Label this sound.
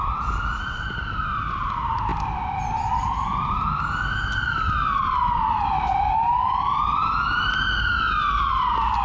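siren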